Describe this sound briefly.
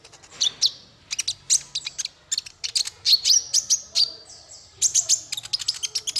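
Male Van Hasselt's sunbird (kolibri ninja) singing a fast, jumbled run of sharp, high chirps and trills in bursts with short gaps.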